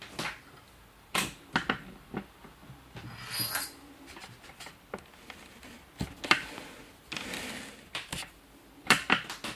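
A kitten's paws and claws scrabbling and tapping on a wooden tabletop as it plays: irregular clicks and knocks with a few short scuffs.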